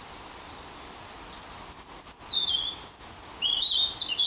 Blackbirds dawn chorus before sunrise. Kit used: a pair of DPA4060's in a Rycote + MixPre6.
19 November, 05:15